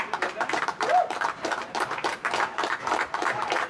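A small group of people clapping their hands, many quick claps overlapping throughout.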